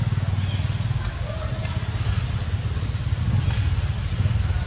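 Outdoor background: a steady low rumble with short, high-pitched chirps repeating about twice a second over it.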